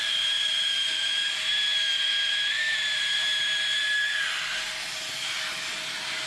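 Hot air welding machine running, its blower and hot air nozzle giving a steady hiss over a constant hum. A high whistle rides on the hiss and stops about four seconds in.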